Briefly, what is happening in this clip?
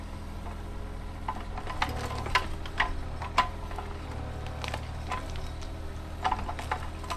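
Kobelco mini excavator's diesel engine running steadily under hydraulic load as its bucket digs out tree stumps.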